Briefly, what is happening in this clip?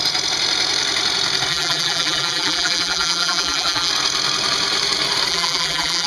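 Corded electric drill spinning a wooden dowel through a Veritas Dowel Maker, the cutter blade shaving it down to an arrow shaft: steady motor running with the hiss of the wood being cut.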